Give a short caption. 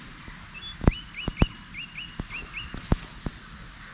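Several small songbirds singing and chirping, broken by sharp clicks every so often.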